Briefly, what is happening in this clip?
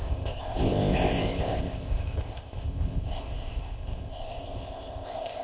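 Brushless electric motor of a Thunder Tiger eMTA Kaiser RC monster truck (2000kv, on a 6S LiPo) whining as the truck is driven.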